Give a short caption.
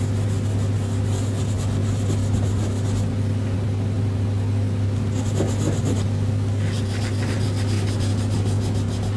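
Crayon rubbing back and forth on paper as a page is coloured in, faint and scratchy, over a steady low hum.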